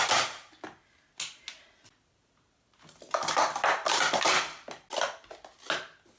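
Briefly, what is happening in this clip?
Plastic Speed Stacks sport-stacking cups clattering in quick flurries of clicks as they are stacked up and down at speed.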